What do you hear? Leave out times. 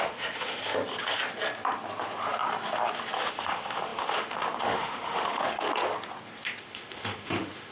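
Cardboard ammunition box being handled as plastic cartridge trays are slid out and set down on a table, with rustling and a run of plastic-and-brass clicks and rattles.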